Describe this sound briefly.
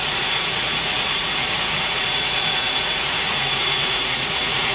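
Cordless drill spinning a 220-grit foam-backed sanding disc against a wooden spindle turning on the lathe: a steady motor whine over the rasp of sandpaper on wood.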